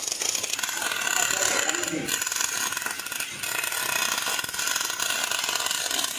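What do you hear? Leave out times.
Stick (shielded metal arc) welding arc crackling and sizzling steadily as an electrode burns a bead along a steel channel.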